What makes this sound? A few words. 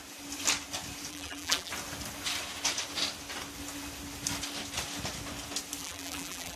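fish on deck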